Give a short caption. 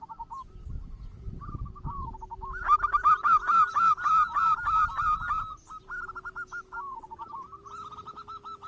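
Zebra dove (perkutut) cooing in phrases of rapid, staccato notes.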